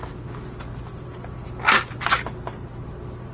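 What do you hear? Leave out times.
Kydex knife sheath clicking and snapping as it is handled, unlocked and opened.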